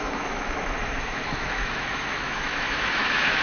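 Road traffic on a highway: cars approaching and passing, a steady rush of tyre and engine noise with a low rumble, getting a little brighter toward the end.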